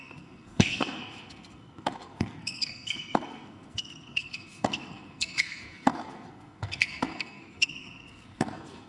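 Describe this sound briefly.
Tennis rally on an indoor hard court: repeated sharp racket strikes and ball bounces, with shoes squeaking on the court surface between shots.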